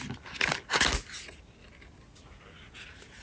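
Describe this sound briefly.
Stiff cardstock album packaging being handled and unfolded: brief paper rustles and slides.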